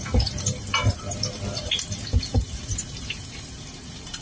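Sliced onions frying in oil in a stainless steel pan, with scattered crackles and pops, while a wooden spatula stirs them and knocks against the pan a few times.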